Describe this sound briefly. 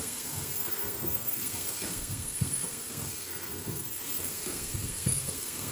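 Automatic folding mask production line running.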